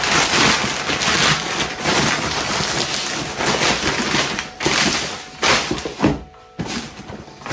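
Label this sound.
packaging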